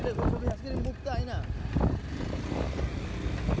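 A motorcycle being ridden on a rough dirt road, its running mixed with heavy wind buffeting on the microphone as a steady low rumble. A voice is heard briefly about a second in.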